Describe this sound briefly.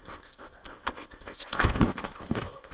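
Knocks and thunks of someone handling gear and climbing into a camper van at its door. A string of light clicks and knocks comes first.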